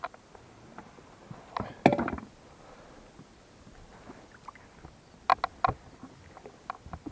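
Oar and gear handling in an inflatable rowing boat: scattered knocks and clicks, the loudest about two seconds in, with another quick cluster of clicks about five and a half seconds in.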